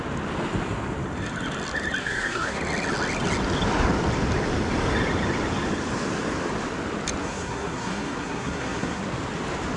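Ocean swell surging and washing against a rock ledge below, with wind buffeting the microphone. A brief wavering high-pitched squeal comes about one and a half seconds in, and a single sharp click comes near the middle.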